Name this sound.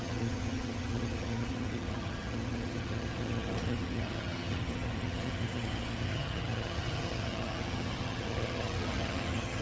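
excavator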